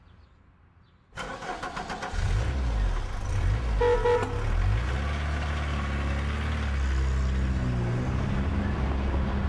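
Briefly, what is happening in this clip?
Scattered knocks and thumps.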